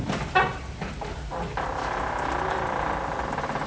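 A few faint short knocks, then, a little under halfway in, a steady mechanical hum with a fast flutter starts and keeps going.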